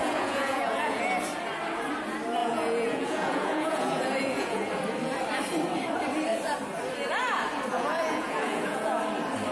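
Many people talking at once in a large hall: a steady crowd chatter of overlapping conversations, with one voice rising and falling in pitch briefly about three quarters of the way through.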